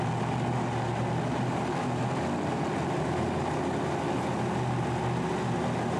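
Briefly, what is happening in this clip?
Steady engine noise from race cars and tow vehicles at a drag strip starting line.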